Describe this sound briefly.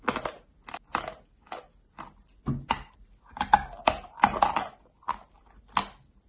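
Crunching and chewing of a block of Valuyki chalk coated in wet chalk paste.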